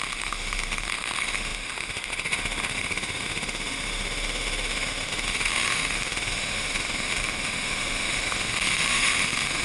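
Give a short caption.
Racing kart engine running hard, heard from the kart's own onboard camera, over the hiss of water on a wet track. It swells briefly a few times.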